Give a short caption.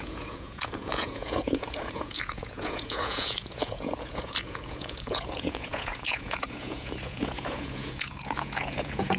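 A man chewing and crunching a meal of rice noodles in green curry with raw vegetables and chicken feet, heard close up: many sharp, irregular crunches.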